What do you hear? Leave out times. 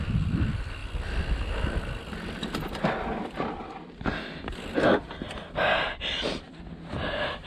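Mountain bike riding a dirt downhill trail: gusty rumble of wind and tyres over the ground.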